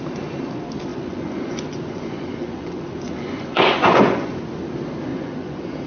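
Small plastic parts packaging being handled: a sharp clack about four seconds in, followed a moment later by a second, softer one, over quiet room tone.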